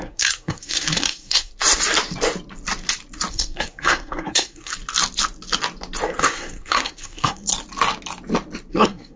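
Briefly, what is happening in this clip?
Close-miked crunching and chewing of a spicy chicken drumstick: irregular wet bites and crackles of the coating, with no words.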